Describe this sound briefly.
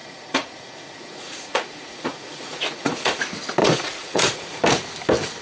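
Footsteps and knocks on bare wooden floorboards.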